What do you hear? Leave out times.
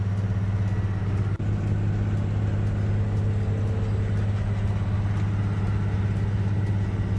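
Kenworth W900 semi truck's diesel engine droning steadily under way, heard from inside the cab.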